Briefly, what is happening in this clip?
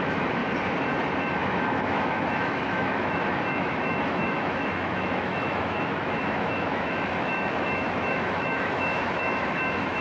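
Freight cars of a long BNSF mixed manifest train rolling past: a steady, loud rumble and clatter of steel wheels on rails.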